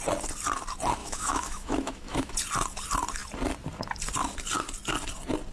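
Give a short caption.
A person biting and chewing ice: a continuous run of loud, crackling crunches as the ice breaks between the teeth.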